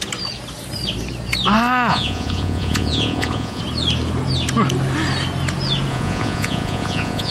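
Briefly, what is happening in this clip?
Chickens in a yard.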